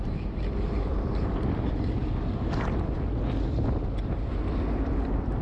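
Steady wind rumbling on the microphone on a boat at sea, with waves washing against the hull.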